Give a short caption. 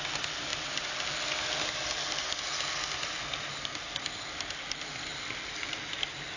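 Model of a yellow Plan U diesel train running along the track.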